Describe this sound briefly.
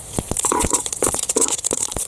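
Mustard seeds spluttering in hot oil in a pan for a tempering.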